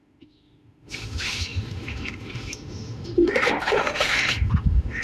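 Water sloshing and splashing as a mug scoops it from a plastic bucket and pours it onto the soil around a sapling, starting about a second in.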